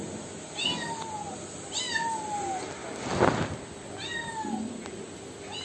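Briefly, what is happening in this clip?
A kitten meowing over and over from inside the drum of a front-loading washing machine.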